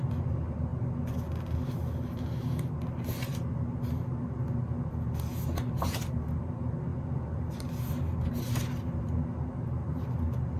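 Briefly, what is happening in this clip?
Pages of a softcover photobook being turned by hand.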